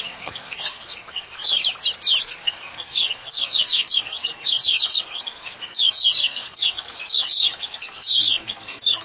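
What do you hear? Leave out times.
A flock of kecial kuning (white-eyes) chattering as a colony: many high, quick chirps in rapid falling runs, overlapping almost without a break.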